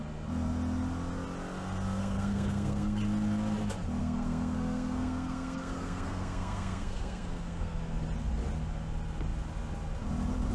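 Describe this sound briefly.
BMW E46 race car's 3.0-litre straight-six heard from inside the stripped cockpit. It runs at high revs down a straight.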